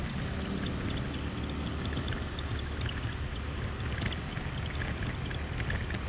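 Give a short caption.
Motorbike engine running while riding: a steady low drone mixed with rushing wind and road noise.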